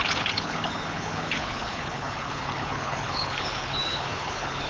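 Outdoor waterside ambience: a steady low hum under a faint rushing background, with a few small clicks near the start.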